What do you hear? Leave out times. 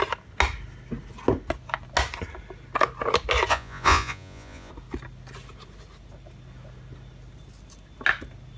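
Hard plastic ink pad cases clicking open and clear acrylic stamp blocks being handled and set down.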